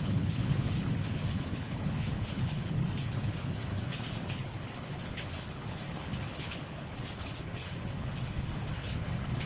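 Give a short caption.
Steady rain with rolls of thunder.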